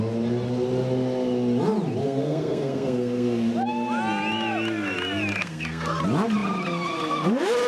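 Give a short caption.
Stunt motorcycle engine revved up and down over and over while the rider pulls wheelies and slides the bike.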